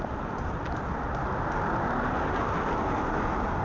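City street traffic noise, with a vehicle passing close by: the noise swells through the middle and fades toward the end. A single short click comes just after the start.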